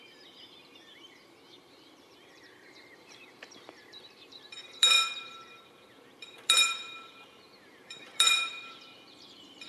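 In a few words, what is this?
crossing bell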